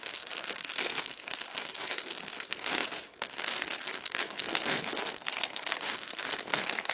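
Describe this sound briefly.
Thin clear plastic bags crinkling and rustling without pause as the bagged plastic model-kit runners inside them are handled and pulled about.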